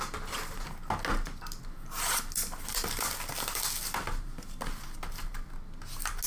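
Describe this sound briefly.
Crinkling and tearing of trading-card box packaging being handled and opened.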